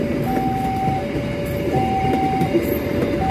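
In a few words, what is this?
level crossing alarm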